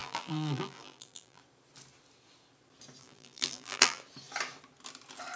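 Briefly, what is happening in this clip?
Irregular clicks and taps at a computer desk: keys being typed and a USB-C hub and its cables being handled.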